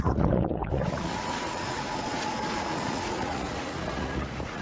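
Water churning and splashing as a mock helicopter cabin, an underwater egress trainer, plunges into a pool; after about a second it settles into a steady rush of water.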